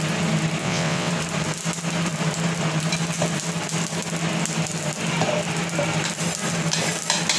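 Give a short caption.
Steel plate clinking and scraping against a stainless-steel mixer-grinder jar as chopped vegetables are tipped in.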